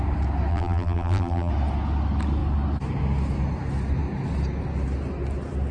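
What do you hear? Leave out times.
Wind buffeting the microphone.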